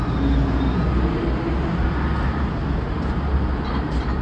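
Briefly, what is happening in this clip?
Steady low vehicle rumble.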